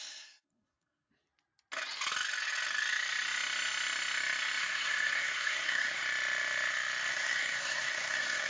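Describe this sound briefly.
CAT DX57 electric jigsaw sawing through a pine board, its motor running with a steady whine.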